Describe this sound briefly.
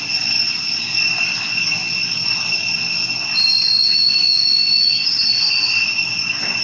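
Steady high-pitched drone of insects in the trees.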